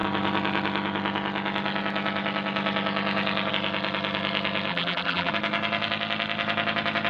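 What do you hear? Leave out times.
Simulated ship diesel-engine sound.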